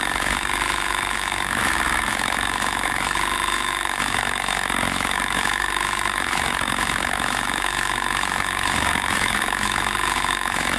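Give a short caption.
Powered olive-harvesting pole with a red comb head, its motor running steadily as it works through the olive branches, heard through a camera mounted on the pole itself.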